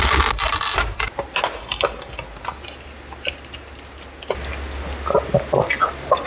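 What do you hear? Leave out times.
Hot water poured into a cup of instant ramen, with clinks and rustles as the cup and lid are handled.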